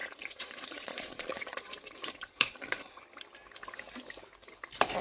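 Tomato stew bubbling in a pot while a spoon stirs it, with frequent small clicks of the spoon against the pot and one louder knock near the end.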